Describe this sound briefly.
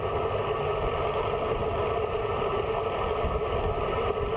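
Steady rush of wind and road noise over the microphone of a camera mounted on a road bike moving at speed.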